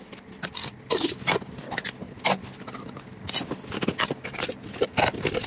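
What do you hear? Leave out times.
Eating utensils clicking and scraping against a ceramic soup bowl in irregular small taps.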